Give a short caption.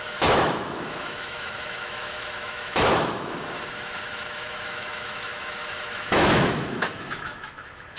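Gunshots ringing through an indoor range.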